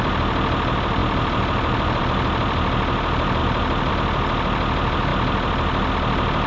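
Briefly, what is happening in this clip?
Diesel farm machine engine idling steadily and evenly, with no revving.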